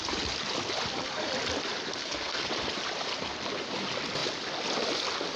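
Several people wading through calf-deep floodwater, a steady, irregular sloshing and splashing of water around their legs with each step.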